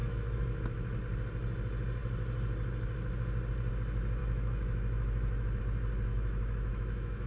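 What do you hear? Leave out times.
Single-engine light aircraft, a Grumman AA-5A Cheetah with its four-cylinder Lycoming O-320, droning steadily with its propeller, heard from the cockpit on approach to land.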